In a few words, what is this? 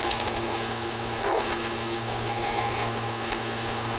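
computer mouse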